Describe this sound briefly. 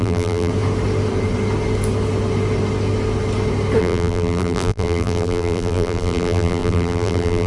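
A steady low mechanical hum with a fainter steady drone above it, unchanging throughout.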